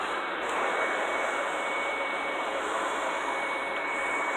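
Steady whooshing fan or blower noise with a thin, constant high whine over it, unchanging throughout.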